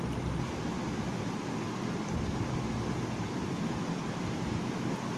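Steady, even background hiss of room noise, like a fan running, with no strokes or clicks.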